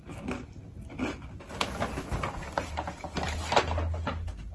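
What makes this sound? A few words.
paper bag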